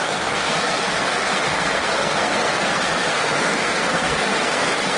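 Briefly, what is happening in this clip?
Mountain creek rushing over rocks in cascades: a steady rush of water.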